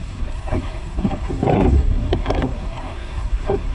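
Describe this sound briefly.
Water slapping and knocking irregularly against a fishing boat's hull over a low rumble.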